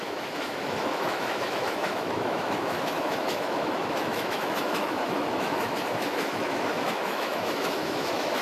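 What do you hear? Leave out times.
Passenger train running along the line: a steady rolling rumble with repeated clicks of the wheels over the rail joints.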